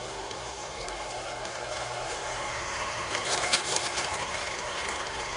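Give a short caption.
KitchenAid Classic stand mixer running steadily with its wire whisk, beating instant pudding mix into milk in a steel bowl.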